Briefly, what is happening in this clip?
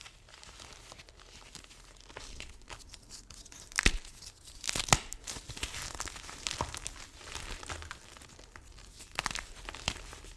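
Dyed Chalklate gym chalk blocks crushed by hand: steady gritty crunching and crumbling, broken by sharp snaps as chunks break, several of them loud.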